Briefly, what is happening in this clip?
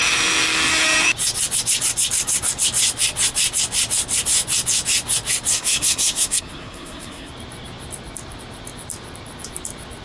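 Hand sanding of a machete with sandpaper.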